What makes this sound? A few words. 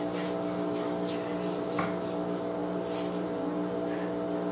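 washing machine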